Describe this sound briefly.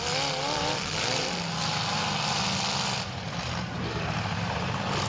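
Demolition derby cars racing on a dirt track, several engines running hard and revving up and down, with occasional bangs of cars hitting one another.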